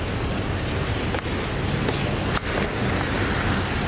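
Steady rain hissing, with two sharp clicks around the middle.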